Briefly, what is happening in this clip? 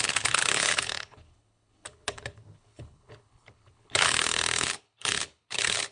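Impact wrench hammering a 22 mm nut tight on a lower control arm's compliance bushing bolt.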